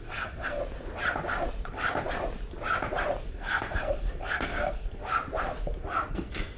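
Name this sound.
panting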